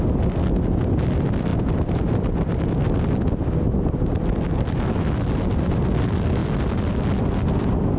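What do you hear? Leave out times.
Steady wind rushing over the microphone of a Kawasaki Ninja ZX-10R at riding speed, with the bike's engine running faintly underneath.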